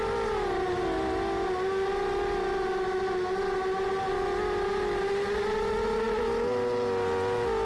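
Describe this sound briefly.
Electric motors and propellers of an FPV drone, heard through its onboard camera.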